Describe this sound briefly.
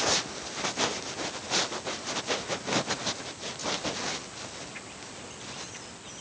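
Bare feet stepping through dry, matted grass.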